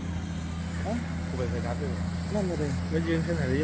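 Steady low hum of excavator diesel engines working in a landfill pit, with a person's wavering voice over it.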